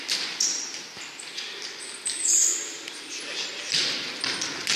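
Futsal play on an indoor court: the ball struck and bouncing in a string of sharp knocks, sneakers squeaking briefly on the floor, and players' voices, echoing in a large hall. The loudest knock comes near the end.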